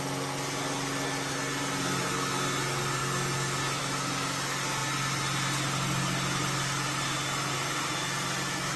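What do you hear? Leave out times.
iRobot Roomba s9+ robot vacuum running: a steady whir of its suction motor and brushes over a low hum.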